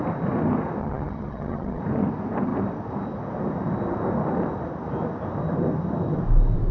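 Distant rumbling crackle of a ship-launched missile's rocket motor, starting suddenly and rolling on like thunder.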